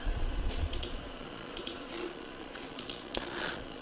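A few scattered computer mouse clicks, with a low rumble during the first second.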